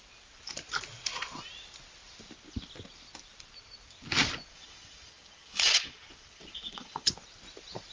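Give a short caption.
Scattered sharp clicks and knocks.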